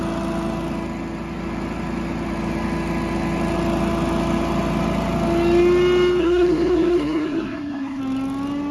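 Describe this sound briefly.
Ferris FB1000 Hurricane stand-on leaf blower running, its fan giving a loud, steady whine over the engine.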